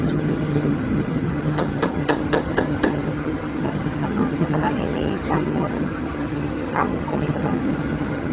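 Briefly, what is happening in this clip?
A plastic spatula clicking and scraping against a non-stick wok as sauce simmers and enoki mushrooms are stirred in, over a steady hum.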